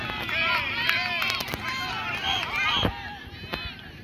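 Several voices shouting and calling at once on an open soccer field, overlapping one another, with a single loud thump about three seconds in.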